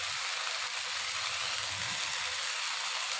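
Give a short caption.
Chopped onion, capsicum and sauces sizzling in oil in a kadai on the stove: a steady, even hiss with a low hum beneath it.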